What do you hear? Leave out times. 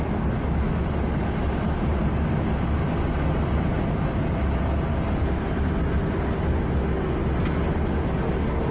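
Steady low rumble of a car driving along a road, heard from the moving car, with no breaks or changes in level.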